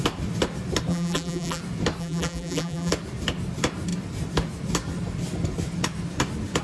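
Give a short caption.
Power forging hammer pounding a red-hot steel piece on its anvil in a rapid, even series of heavy blows, over the machine's steady low drone.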